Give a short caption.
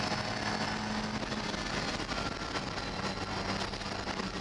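Ford Fiesta race car's engine running, heard inside the cabin at speed.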